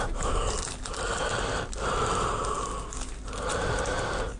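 Small plastic bag of screws crinkling and rustling as it is handled and pulled open, in three stretches with short breaks.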